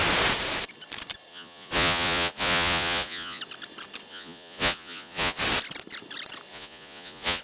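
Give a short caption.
Cordless drill boring through aluminium plate.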